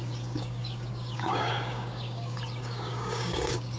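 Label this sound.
hum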